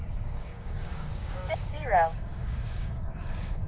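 Steady, faint whine of distant 90mm electric ducted-fan RC jets (Freewing F-22A Raptors) flying overhead, under a constant low rumble of wind buffeting the microphone.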